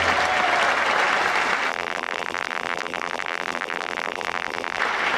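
Audience applauding steadily, with the last low note of the mariachi accompaniment dying away at the very start.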